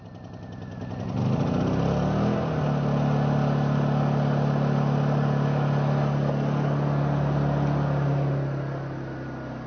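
Honda EU2000i inverter generator's small single-cylinder four-stroke engine just after a pull start, rising in speed over the first couple of seconds and then running at a steady pitch. Near the end it drops to a quieter, lower speed as it settles into eco mode.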